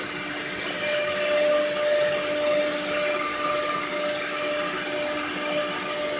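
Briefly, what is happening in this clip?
CNC router spindle running at a steady pitch as the gantry head machines a wood panel, with a rushing noise underneath.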